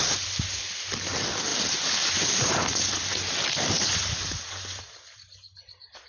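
Grass blades and dry stalks rustling and brushing right against the phone's microphone as it is pushed through the vegetation, with several louder crackly swishes. The rustling dies down about five seconds in.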